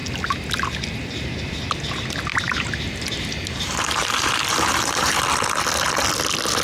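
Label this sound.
pouring liquid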